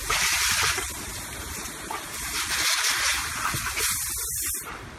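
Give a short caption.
Garden hose spraying a jet of water onto a Doberman, a steady hiss that swells in several surges.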